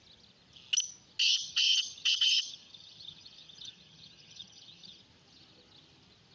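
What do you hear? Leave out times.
Black francolin calling.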